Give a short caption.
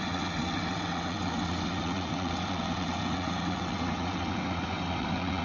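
Rice combine harvester running steadily as it cuts and threshes rice, a continuous engine hum.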